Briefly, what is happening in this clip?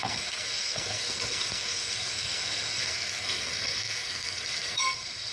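Onion, garlic, tomato and fenugreek leaves sizzling in oil in a frying pan as a spatula stirs them: a steady frying hiss.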